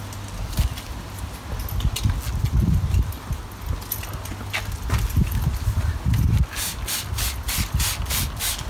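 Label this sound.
spray bottle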